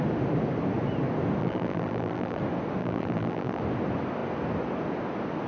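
Ocean surf breaking and washing up a sandy beach, a steady rush of waves, with some wind noise on the microphone.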